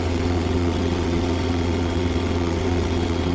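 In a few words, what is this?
engine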